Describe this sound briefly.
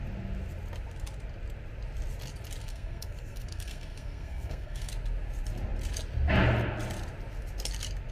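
Pliers clicking and scraping on the metal lead screw and gear of an electric bed's drive actuator as the worn gear is worked loose and unscrewed: scattered sharp metallic clicks.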